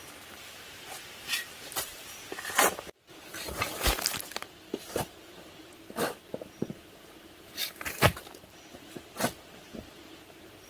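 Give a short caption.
A hoe chopping into loose, clay-rich soil and dragging it.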